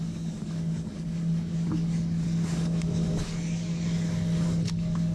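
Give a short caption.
A boat motor running with a steady low hum, unchanging in pitch, with a few sharp clicks over it.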